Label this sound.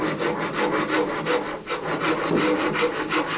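handsaw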